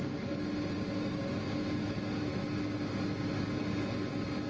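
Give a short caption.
Steady cabin drone inside a Boeing 767 on the ground: the jet engines at idle while taxiing, along with the cabin air system. Several steady hum tones run through it.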